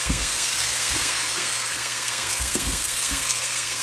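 Rice frying in butter and onions in a pot: a steady sizzling hiss, with a few dull knocks of the spoon against the pot as it is stirred.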